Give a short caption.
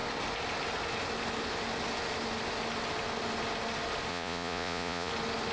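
Inside a 1988 Ikarus 280.03 bus under way: its underfloor six-cylinder Rába diesel engine runs steadily under the floor, with road noise and body rattle.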